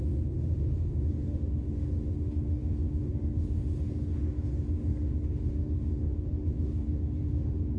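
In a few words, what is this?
diesel locomotive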